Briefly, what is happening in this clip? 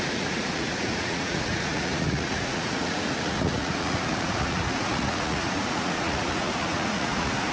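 Bucias waterfall rushing.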